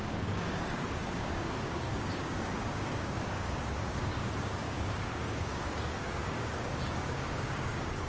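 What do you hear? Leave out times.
A steady rushing noise, like water or rain, with low sustained droning tones beneath it that change pitch a few times.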